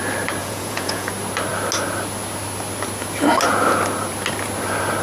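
A spanner clicking and tapping on a brake fitting as the rear brake master cylinder is bled: a handful of sharp separate clicks, with a louder rustling clatter about three and a half seconds in.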